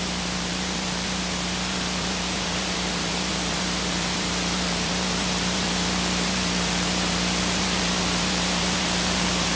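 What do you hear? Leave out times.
Steady hiss with a low electrical hum underneath: the noise of blank videotape playing on after the programme has ended. It grows slowly louder.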